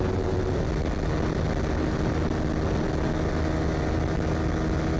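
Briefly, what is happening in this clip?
Yamaha R15M's single-cylinder engine running under way.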